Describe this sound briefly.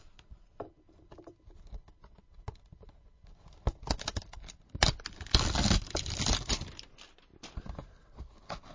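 Cardboard hanger box of baseball cards being torn open and its plastic wrapping crinkled off, with scattered rustles and clicks.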